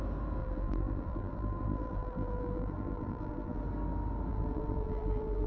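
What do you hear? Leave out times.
Passenger train running, heard from inside the carriage: a steady low rumble of wheels on the track, with an electric motor whine that slowly falls in pitch.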